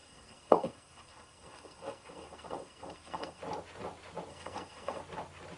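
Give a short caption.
Hydraulic bottle jack being pumped by hand under a log, each stroke of the handle giving a run of metallic clicks. The clicks start faint.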